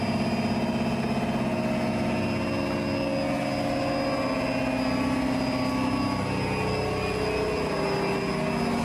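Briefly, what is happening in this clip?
Large industrial reciprocating refrigeration compressor running, a loud steady mechanical drone made of many overlapping tones.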